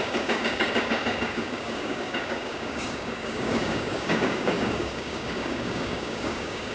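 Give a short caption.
Keikyu N1000 series electric train running at speed through a subway tunnel, heard from inside the passenger car: a steady rumble of wheels on rail with rail-joint clickety-clack, swelling louder a few times.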